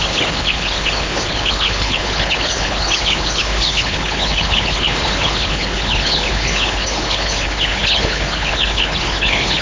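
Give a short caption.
A dense chorus of small birds chirping continuously, many rapid high chirps overlapping, over a faint steady background hum.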